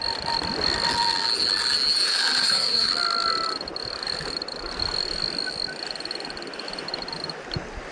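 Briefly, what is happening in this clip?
A hooked salmon being played close in on a spinning rod.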